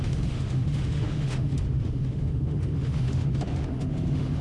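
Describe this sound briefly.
Steady rumble of a car driving on a wet gravel road, heard inside the cabin, with scattered sharp ticks of rain and grit hitting the body and glass.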